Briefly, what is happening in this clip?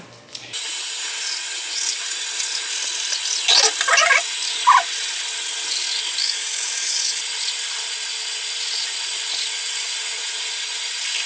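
Two people brushing their teeth at a bathroom sink: a steady hiss.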